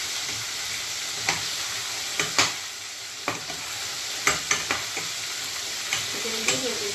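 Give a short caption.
Chicken pieces in a spiced flour coating frying in hot oil in a stainless steel pot: a steady sizzle, with a metal spoon clicking against the pot now and then as the pieces are turned.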